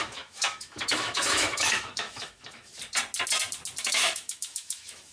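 Pots and pans clattering: a frying pan and a metal-rimmed pan lid are handled and set down on a gas hob, with a quick run of knocks and clanks that is busiest in the middle and dies down near the end.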